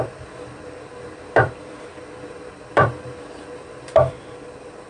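Kitchen knife slicing down through a block of tofu and knocking on a wooden cutting board: four single chops, roughly one every second and a half.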